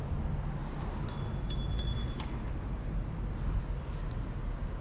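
Steady rumble of wind and open-air ambience. A brief high ringing tone, with a few light clinks, sounds about a second in.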